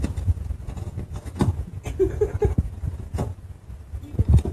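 Dog ripping and nosing through crinkly gift-wrapping paper: irregular rustling, crackling and tearing, with a louder knock near the end.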